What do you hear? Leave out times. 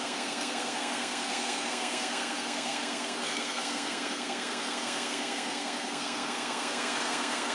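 Steady mechanical hum over a constant hiss.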